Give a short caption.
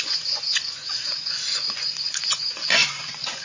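A steady, high insect drone with scattered crisp clicks of chewing.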